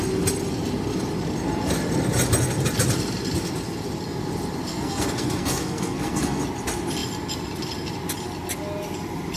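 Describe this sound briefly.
Tram running on its rails.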